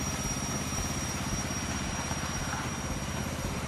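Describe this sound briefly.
Small engine running steadily at a constant speed.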